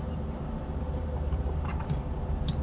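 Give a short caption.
Scattered computer mouse and keyboard clicks, about nine, irregularly spaced and some in quick pairs, over a faint steady hum.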